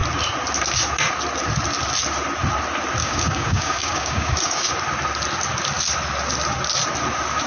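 Fresh spinach stems and leaves being sliced against an aruvamanai, a curved floor-mounted kitchen blade, and picked apart by hand: irregular crisp snips, snaps and leafy rustling, with a few soft knocks. A faint steady tone runs behind.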